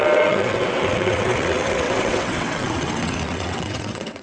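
Prewar American Flyer O gauge electric toy train running on metal track, a steady rumbling clatter of motor and wheels. A whistle tone stops about half a second in. The running noise slowly fades, then cuts off abruptly near the end.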